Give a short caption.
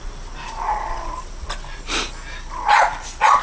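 American Eskimo dog barking.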